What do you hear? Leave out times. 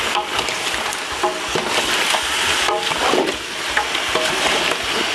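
Wooden spoon stirring pieces of curry chicken in a large metal pot over medium heat, with a steady sizzle under the scraping and a few sharp knocks of the spoon against the pot.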